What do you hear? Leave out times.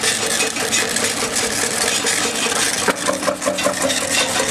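Old Jelbart light-oil (kerosene) tractor engine running steadily under load while belt-driving a chaff cutter, with a fast, regular exhaust beat. A few times, stretches of louder, sharper beats come through.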